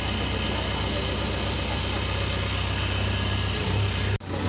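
JCB 3DX backhoe loader's diesel engine running steadily as the machine drives along, with a brief drop in the sound about four seconds in.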